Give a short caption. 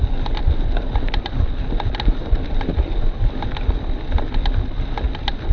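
Wind buffeting the microphone while a mountain bike is ridden along a dirt trail, with scattered clicks and rattles from the bike.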